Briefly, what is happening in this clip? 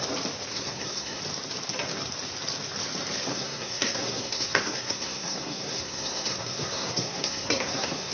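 Sugar-and-vinegar syrup boiling hard around green mango pieces in a pan: a steady bubbling hiss.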